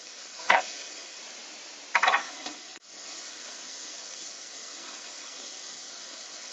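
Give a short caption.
A rushing stream flowing over rocks, a steady water noise throughout.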